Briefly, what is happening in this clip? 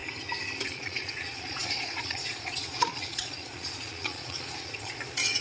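A steel ladle stirs and scrapes in a metal pot of beef trotters frying in masala, with frequent short clinks against the pot over a steady low hum.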